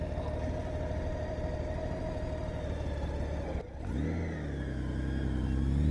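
Large touring motorcycle engine idling steadily. After a short break about four seconds in, the engine pulls away with a brief rise in pitch around six seconds in, as the bike starts rolling from a stop.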